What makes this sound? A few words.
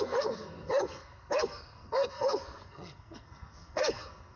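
dog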